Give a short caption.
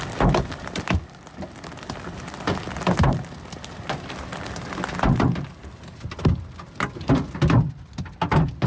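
Large hail, stones up to baseball size, striking the roof and windshield of a car, heard from inside the cabin.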